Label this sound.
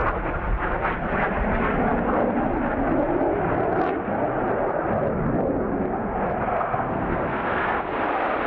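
jet aircraft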